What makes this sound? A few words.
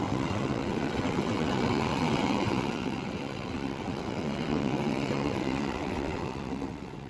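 train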